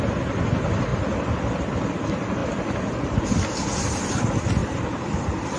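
Steady low rumbling background noise, with no distinct events.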